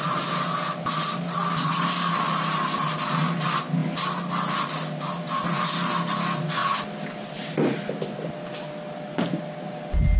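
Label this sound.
cardboard box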